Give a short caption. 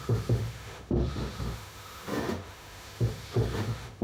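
Fine steel wool pad rubbing wax into a wooden tabletop, in bursts of quick back-and-forth scratchy strokes with short pauses between them.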